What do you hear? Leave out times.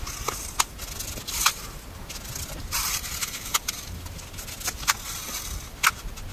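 Masking tape being pulled off the roll and pressed along a painted rudder: faint rustling with a handful of sharp small clicks.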